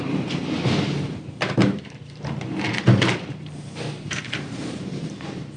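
A few scattered knocks and clicks of tools and parts being handled on the TV's metal back panel, about five in all, over a low steady hum.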